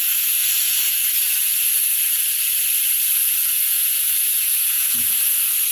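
Aluminium pressure cooker venting steam in a steady high hiss as its weighted valve is held up with a spoon, letting the pressure out so the lid can be opened.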